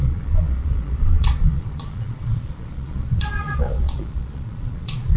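Computer mouse clicking: about six sharp, separate clicks at an uneven pace, over a faint low hum.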